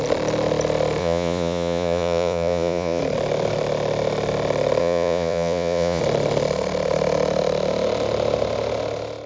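Drawing robot made from a small 1.5-volt DC motor weighted off-centre with a lump of modeling clay and taped to a plastic yogurt cup, running steadily: a buzzing rattle as the cup shakes on its marker-pen legs. It fades out at the end.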